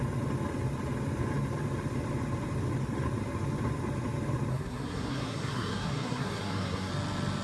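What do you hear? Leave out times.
Gas furnace running with its burners lit: a steady mechanical hum.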